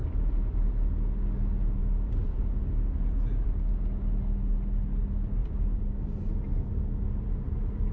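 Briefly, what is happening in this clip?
Steady low rumble of a lorry's diesel engine and tyres, heard from inside the cab while driving.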